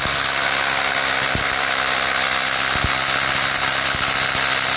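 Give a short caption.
Worcraft CRH-S20LiT 20V cordless rotary hammer drilling into concrete, running steadily.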